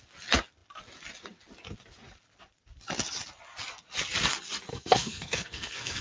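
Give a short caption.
Bubble wrap being handled and unwrapped, crinkling and crackling.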